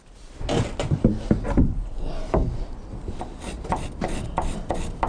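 Timber being handled against a wooden shed roof frame: irregular wooden knocks and rubbing, starting about half a second in.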